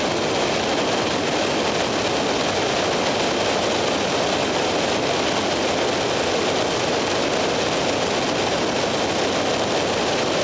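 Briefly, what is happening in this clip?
Skyranger microlight's engine and propeller running steadily in cruise, with a constant rush of air noise over them and no change in power.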